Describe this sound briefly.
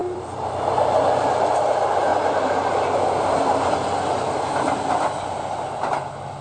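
Diesel locomotive approaching, its low engine drone building steadily.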